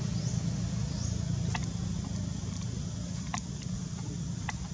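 A steady low rumble, with a few sharp clicks, three of them plain, spaced a second or two apart.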